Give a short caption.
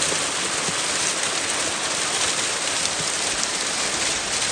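A 14 m straight-drop waterfall pouring steadily, a constant rush of falling water with no breaks.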